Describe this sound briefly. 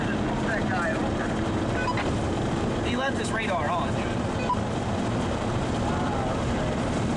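Steady engine drone and tyre and road noise heard from inside a car's cabin while driving at highway speed.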